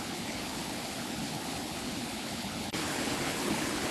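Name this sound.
flowing water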